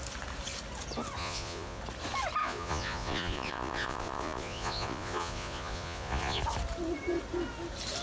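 Backyard poultry (bantam chickens and young turkeys) clucking softly and giving short calls, faint overall. A quick run of clicks comes about three seconds in.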